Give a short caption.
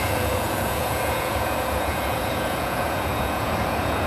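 Queensland Rail New Generation Rollingstock electric train pulling away.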